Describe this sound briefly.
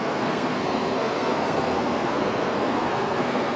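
Steady rushing outdoor background noise with no distinct event, and a few short high chirps scattered through it.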